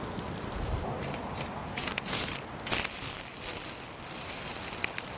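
Wooden sticks scraping and clattering against a small tin-can wood stove as they are fed into the fire, in a few short bursts with scattered light ticks.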